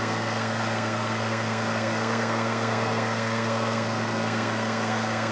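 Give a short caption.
Hydraulic press's motor and pump running with a steady hum as the ram presses down on a truck axle housing.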